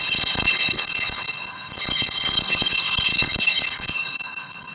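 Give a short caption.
Altar bells (a cluster of small hand bells) shaken in two bursts of bright jingling.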